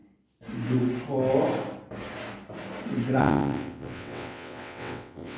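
Chalk writing on a blackboard: a run of short scraping and tapping strokes as numbers are written, starting about half a second in after a brief silence.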